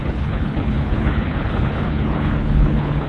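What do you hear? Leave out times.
Low rumble of the Geldingadalir fissure eruption mixed with the drone of aircraft overhead.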